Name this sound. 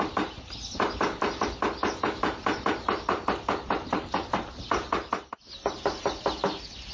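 knife chopping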